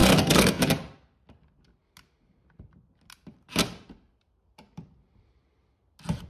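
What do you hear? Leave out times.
Cordless drill-driver driving two screws through a deer skull plate into a wall, its motor whining in two runs that each end in a rapid string of clicks as the screw seats.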